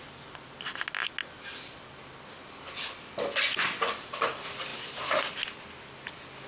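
A kitten playing with a cardboard paper towel roll: a quick run of light taps as it is batted about half a second in, then bursts of scuffling and tapping, with one sharp tap near the end.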